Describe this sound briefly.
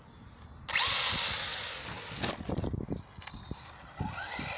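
Arrma Senton RC short-course truck's electric motor whining in bursts as the throttle is worked, rising and falling in pitch like a drill.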